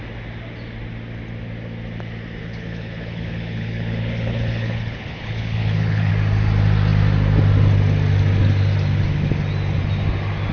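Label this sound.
vehicle engine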